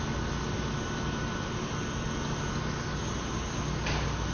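Stand mixer running steadily with its whisk beating Italian meringue as it cools, a steady mechanical hum. A single sharp click near the end.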